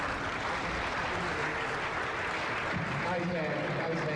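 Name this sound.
applause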